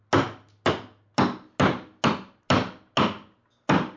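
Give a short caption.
A cast bronze hatchet chopping into a clamped piece of dry white oak.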